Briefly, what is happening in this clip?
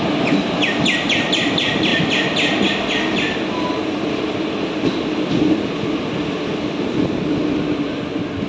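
Circar Express passenger train running through a station, heard from aboard: a steady rumble of wheels on the rails.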